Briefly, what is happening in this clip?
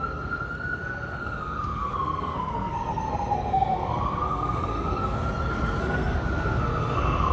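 Emergency vehicle siren.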